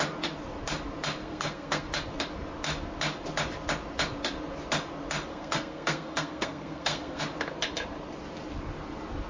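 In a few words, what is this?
hammer and anvil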